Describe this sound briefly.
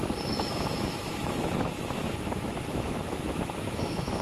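Wind rushing over a bike-mounted action camera's microphone on a fast road-bike descent at about 30 mph, mixed with tyre and road noise. A high thin whistle comes and goes several times.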